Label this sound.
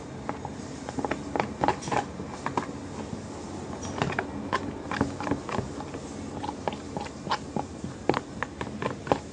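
spoon stirring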